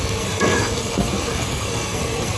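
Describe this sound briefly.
Gram-flour-battered potato patties deep-frying in hot oil in a stainless steel pot, with a steady sizzle. A few light knocks come from a slotted metal spoon stirring them.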